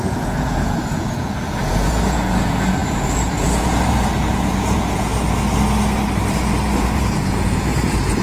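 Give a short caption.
Heavy diesel engines of earthmoving machinery running, their pitch slowly rising and falling.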